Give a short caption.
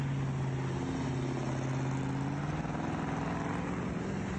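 Sports-car engines and exhausts.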